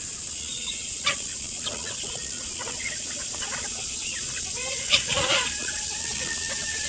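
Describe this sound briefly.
A large mixed flock of chickens clucking and calling while they feed, many short overlapping calls. A few sharp clicks stand out, and a steady low hum runs underneath.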